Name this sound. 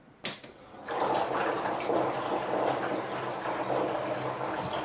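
bath tap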